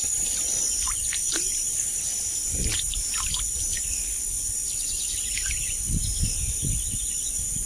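Steady high-pitched chirring of insects in the field, with a few faint low knocks and handling sounds.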